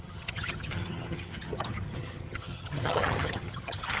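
Shallow muddy water splashing and sloshing irregularly as hands grope through it for fish, the busiest stretch from about three seconds in.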